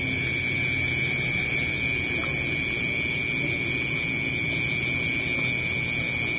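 Crickets chirping: a steady high trill with a pulsing chirp about four times a second, faint and even throughout.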